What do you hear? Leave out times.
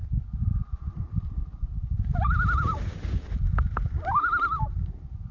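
Common loon calling repeatedly.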